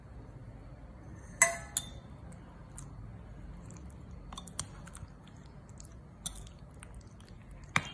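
Metal spoon clinking against a glass bowl while stirring thick mango pickle: a sharp ringing clink about two seconds in, a few soft taps after it, and one more ringing clink near the end.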